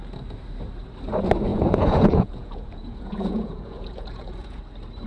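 Wind and water noise aboard a small boat at sea, with a loud rushing burst about a second in that cuts off suddenly a second later.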